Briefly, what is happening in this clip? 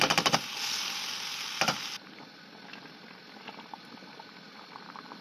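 Cherry tomatoes and soft white cheese sizzling in a frying pan.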